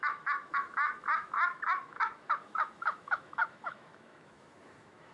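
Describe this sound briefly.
A high-pitched evil cackling laugh.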